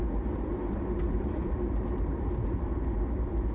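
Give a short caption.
Cabin noise of a Boeing 737 MAX 8 taxiing: the steady hum of its CFM LEAP-1B engines at taxi power over a low rumble from the wheels rolling on the taxiway.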